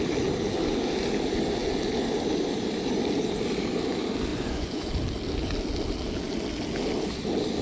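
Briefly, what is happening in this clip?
Gas-canister camping stove burning steadily under a frying pan of trout and butter, an even roar with no breaks.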